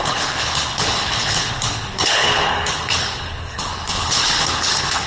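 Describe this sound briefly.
Airsoft gunfire in an indoor arena: scattered sharp clicks and taps of shots and BBs striking.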